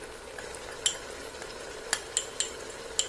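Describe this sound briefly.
Mutton pieces sizzling in a pot in their own released juices while being browned, with a handful of sharp crackles and pops.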